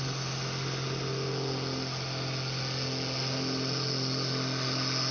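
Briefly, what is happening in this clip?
Diesel engine of a Super Sport class pulling tractor running flat out under load as it drags the weight-transfer sled.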